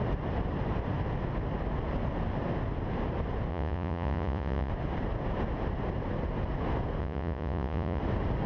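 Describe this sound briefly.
Steady rush of wind and road noise from a car cruising at speed, with wind buffeting the microphone.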